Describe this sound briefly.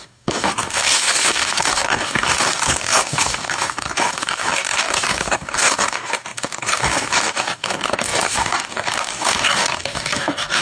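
Clear plastic blister pack and cardboard backing card of a diecast toy car being torn open by hand: crackling, crinkling plastic and tearing card.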